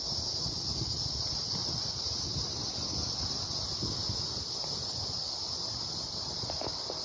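Steady chorus of crickets and cicadas, an unbroken high-pitched drone in several layered pitches, over a low rumble with a few faint clicks near the end.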